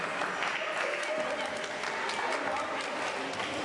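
Scattered hand clapping mixed with overlapping voices of players, reverberating in a large indoor sports hall.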